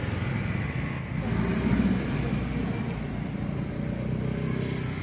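Street traffic noise: a steady din of passing vehicles, with an engine swelling and fading about one and a half seconds in.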